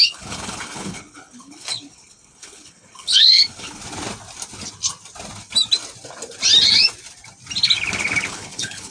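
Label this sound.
finch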